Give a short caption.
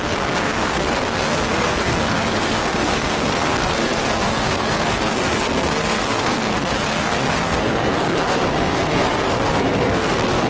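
Steady rush of airflow over the on-board camera of a Wot 4 RC model plane in flight.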